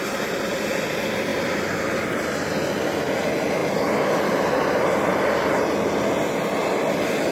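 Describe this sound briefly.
Hand-held propane torch burning with a steady rushing noise, its flame held against the wood to scorch the surface.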